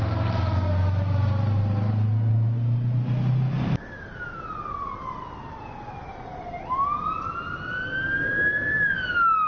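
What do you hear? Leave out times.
Emergency vehicle sirens on responding fire apparatus. First a siren falls in pitch over a heavy engine rumble.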